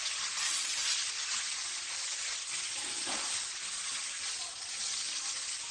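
Shredded pork sizzling steadily in hot oil in a wok as a spatula stirs and separates the strips.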